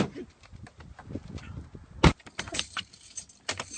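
A car door shuts with one sharp thud about two seconds in. It is followed by a rapid run of keys jangling as a key is pushed into the car's ignition.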